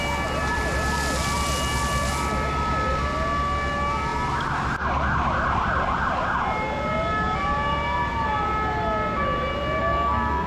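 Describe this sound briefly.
Several fire engine sirens sounding together over a steady low engine hum. Stepped two-tone patterns run throughout.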